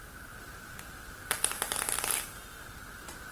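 Vape coil in a dripper atomizer on a Lost Vape Ursa Quest mod, fired in the mod's hard mode: a quick run of crackles lasting about a second as the wetted wick and e-liquid heat on the coil.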